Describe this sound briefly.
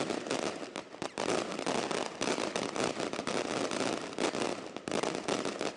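Maltese daylight fireworks.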